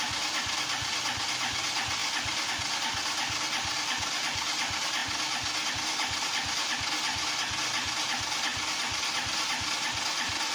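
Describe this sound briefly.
Coolster 250cc ATV's engine turning over on its electric starter button.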